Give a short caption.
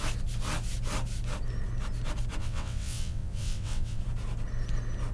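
Ballpoint pen sketching on paper: faint scratchy strokes in quick, irregular runs. A low steady hum sits underneath.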